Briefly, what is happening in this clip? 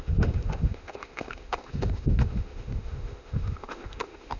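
Dog lapping water from a collapsible bowl: a run of quick, irregular wet clicks.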